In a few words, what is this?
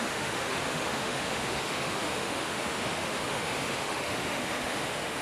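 stream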